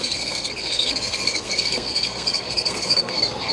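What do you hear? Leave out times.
Kestrel chicks calling, a rapid, continuous high-pitched chittering, typical of nestlings begging for food.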